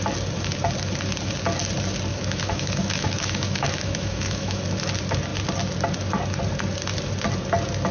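Sliced shallots and green chilli sizzling in ghee in a nonstick frying pan, a wooden spatula clicking and scraping against the pan at irregular moments as it stirs. A steady low hum runs underneath.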